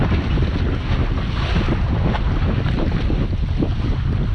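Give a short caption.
Wind buffeting the microphone with a steady low rumble, over waves splashing against the side of a small fishing boat at sea.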